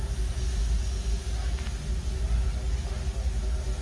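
Steady low rumble of a narrow-gauge steam train on the move, heard from the car just behind the tender of Baldwin-built locomotive No. 4, Ernest S. Marsh.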